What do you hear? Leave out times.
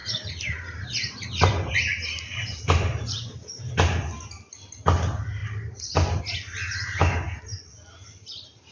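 Small birds chirping and calling.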